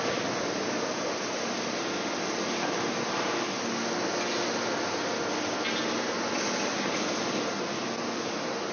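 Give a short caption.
Steady, loud industrial din of a hydraulic open-die forging press running, with a few brief hissing surges.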